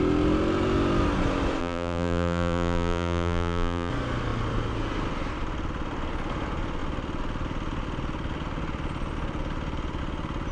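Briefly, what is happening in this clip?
Aprilia RS 125's single-cylinder four-stroke engine pulling away.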